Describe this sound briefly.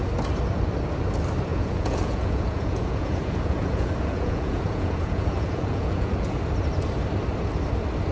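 Steady low rumble of outdoor background noise.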